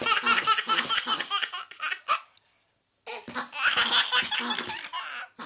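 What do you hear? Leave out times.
Baby laughing hard in quick, repeated peals.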